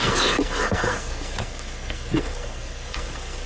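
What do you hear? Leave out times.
Cooking preparation: utensils and dishes knocking and clicking at an irregular pace.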